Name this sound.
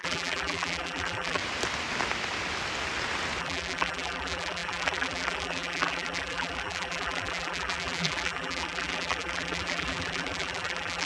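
rain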